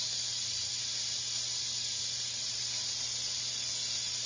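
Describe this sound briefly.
Marinated Korean beef short ribs sizzling on a hot electric grill plate.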